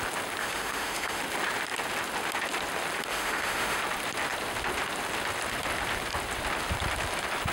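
Gentle mountain rain falling steadily: a soft hiss with scattered sharp ticks of individual raindrops landing close by.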